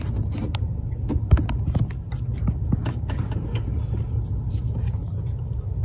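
Scattered small clicks and taps of hands handling the phone and parts in an engine bay, the sharpest a little under one and a half seconds in, over a low steady rumble.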